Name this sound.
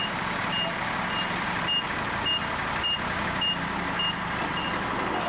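forklift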